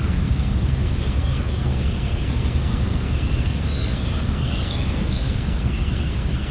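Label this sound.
birds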